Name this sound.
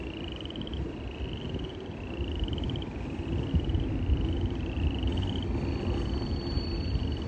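freight train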